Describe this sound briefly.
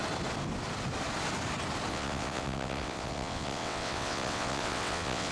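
Freight train of autorack cars passing close by at speed: a steady rumble of steel wheels on rail, with the repeated clickety-clack of wheels crossing rail joints.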